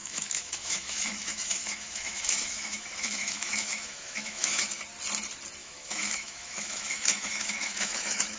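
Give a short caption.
Homemade grass cutter, a 12-volt 500 RPM DC motor on a PVC pole spinning a sharpened sheet-metal blade, whirring steadily as it is swept through weeds. Irregular ticks and rattles come as the blade strikes the plants.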